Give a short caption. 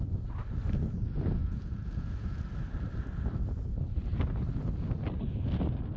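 Wind buffeting the microphone as a skier moves over open snow, a steady low rumble with the scrape and swish of skis and poles on the crusty spring snow mixed in.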